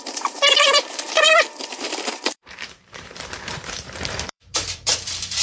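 Two short, wavering, high-pitched cries about half a second in, the loudest sounds here, over the crinkle and squelch of hands kneading ground-beef meatball mix inside a plastic zip-top bag. Near the end, aluminium foil crinkles as it is pressed over a baking tray.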